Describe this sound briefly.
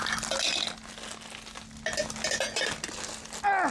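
Small metal cans and lids clinking and clattering as they are handled and set down on a table, in a few short runs of clinks.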